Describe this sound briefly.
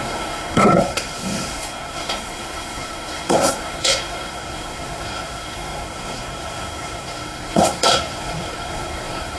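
A metal spoon clinking and knocking against a pot and a glass bowl while sour-cream cream is ladled over cake, about seven sharp knocks, mostly in pairs.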